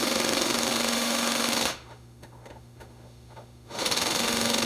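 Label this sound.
impact driver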